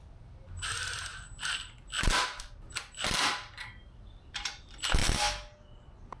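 Cordless impact driver on a long extension, run in several short bursts to drive in the oil pump bolts on a Ford 351 Windsor small block.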